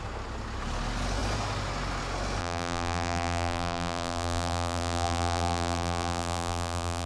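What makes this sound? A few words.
bus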